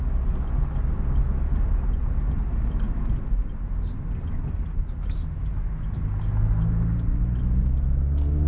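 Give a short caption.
Chevrolet Cobalt's four-cylinder engine heard from inside the cabin, pulling away and accelerating through the manual gears.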